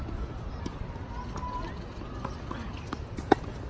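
A single sharp crack of a tennis racket striking the ball about three and a half seconds in, over a low outdoor rumble and light scattered taps of players' feet on a hard court.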